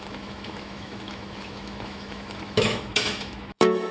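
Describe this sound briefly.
Strawberry jam simmering in a nonstick pan: a steady bubbling hiss with a constant low hum underneath.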